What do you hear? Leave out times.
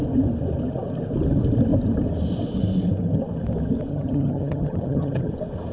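Scuba regulator breathing heard underwater.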